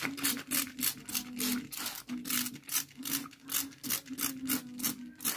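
Hand-held trigger spray bottle misting water onto potting soil, pumped in quick repeated squirts of about three a second, each a short hiss.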